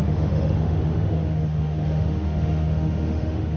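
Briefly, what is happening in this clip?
Car engine and road noise while driving.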